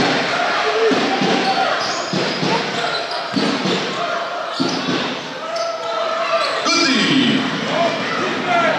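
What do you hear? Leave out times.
Basketball being dribbled on a hardwood court, irregular thuds of the ball, amid voices and crowd noise in a large arena.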